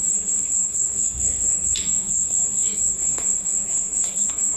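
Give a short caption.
A cricket chirping in a high, fast-pulsing trill that never lets up, over a low steady hum. Faint soft clicks come from fingers mixing rice on a plate and from chewing.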